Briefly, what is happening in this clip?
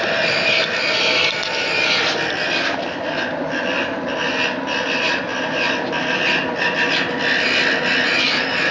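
Wood pellet burner running with its small DC blower turned down to about 6 volts: a steady hiss of the forced-draught fire over a steady fan hum.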